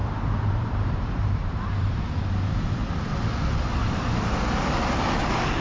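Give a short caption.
City street traffic: a steady low rumble of car and bus engines.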